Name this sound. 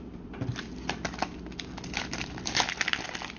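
foil wrapper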